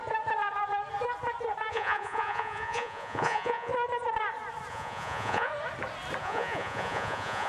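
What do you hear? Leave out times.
A woman singing long, held notes with a slight waver into a microphone, in Khmer Bassac opera style.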